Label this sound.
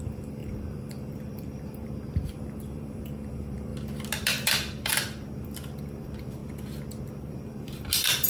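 spoon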